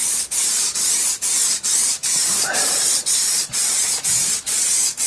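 Aerosol can of matte lacquer spraying, a hiss in short bursts about two a second.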